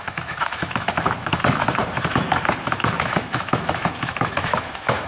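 A quick, irregular run of sharp taps and knocks, several a second, that starts just after the beginning and stops about five seconds in.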